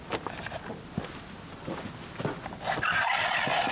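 A van's roof-rack awning being set up by hand: light clicks and knocks from its poles and fittings, then a louder scraping rustle lasting about a second, starting about three seconds in, as fabric or strapping is pulled out.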